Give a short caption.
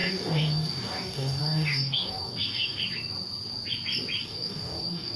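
Insects trilling steadily at one high pitch.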